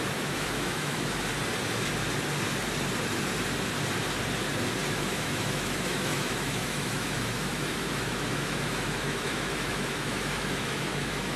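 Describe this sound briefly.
Steady running noise of PCB recycling plant machinery: an even, loud rushing sound with a low hum beneath it.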